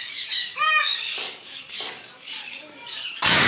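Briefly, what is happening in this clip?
Macaws squawking: a chorus of harsh, high calls.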